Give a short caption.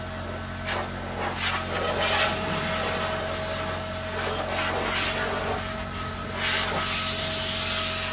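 Rubbing and scrubbing on surfaces during car detailing, over a steady low machine hum.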